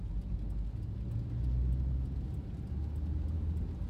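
Steady low rumble of engine and road noise heard inside a moving car's cabin.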